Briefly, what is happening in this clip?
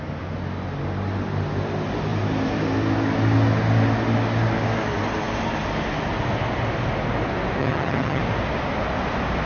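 Road traffic on the street beside the entrance.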